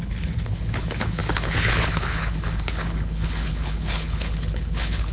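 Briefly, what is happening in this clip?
Paper rustling and crinkling under a long-haired cat squirming on its back.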